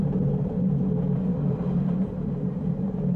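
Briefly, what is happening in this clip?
Steady low rumble of a train in motion, heard from inside a passenger coach.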